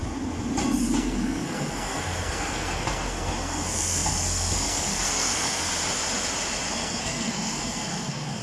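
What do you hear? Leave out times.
Northern Class 158 diesel multiple unit pulling into the platform and passing close at low speed.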